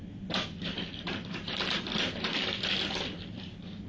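Paper being handled on a tabletop: one sharp click about half a second in, then a run of rustling, crinkling and small taps that dies down near the end, over a steady low hum.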